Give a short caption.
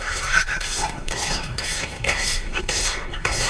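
Metal spatula scraping and stirring in a large wok of hot oil, in repeated short strokes, with a light sizzle.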